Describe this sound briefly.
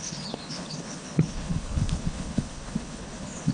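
Small wild songbirds chirping on and off in the background of a quiet outdoor scene.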